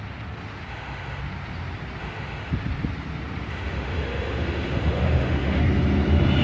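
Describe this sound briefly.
Electric city tram approaching and passing on grass-set rails.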